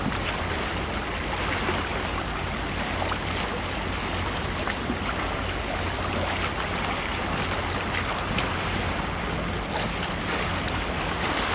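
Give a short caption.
Wind buffeting the microphone over choppy sea water, a steady rushing noise with a deep rumble underneath.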